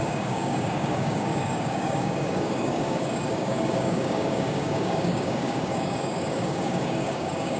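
Steady running noise inside the cabin of the Batara Kresna diesel railbus under way: engine and wheels on the rails make an even, unbroken rumble.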